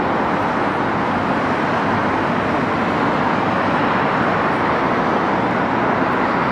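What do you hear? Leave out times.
Steady, even background roar of road traffic mixed with distant jet engine noise, holding the same level throughout.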